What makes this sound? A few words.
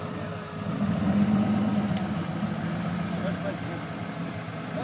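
jeep engine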